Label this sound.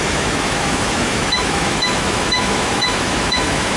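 amplifier test tone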